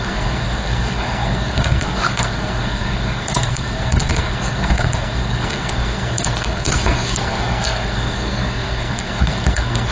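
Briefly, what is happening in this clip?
Typing on a computer keyboard: irregular clusters of keystroke clicks with short pauses between them.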